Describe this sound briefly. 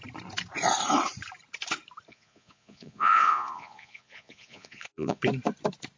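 Seawater splashing and sloshing around a swimmer gripping a boat's outrigger.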